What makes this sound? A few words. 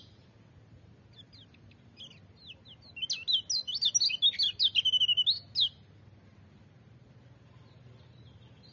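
white-eye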